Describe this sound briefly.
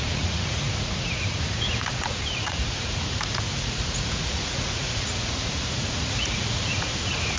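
Outdoor ambience: a steady hiss over a low rumble.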